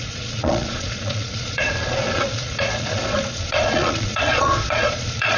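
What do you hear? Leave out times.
Chopped onions frying in a stainless steel saucepan, sizzling, while a metal spoon stirs and scrapes against the pot.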